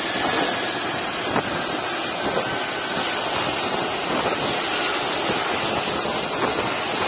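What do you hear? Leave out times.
Single Pratt & Whitney F135 turbofan of an F-35C Lightning II running as the jet taxis on a carrier flight deck.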